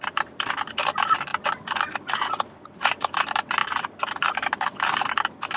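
Typing on a computer keyboard: a quick, uneven run of key clicks, with a brief pause about halfway through.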